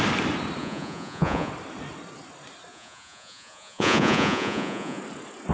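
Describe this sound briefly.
Aerial fireworks shells bursting.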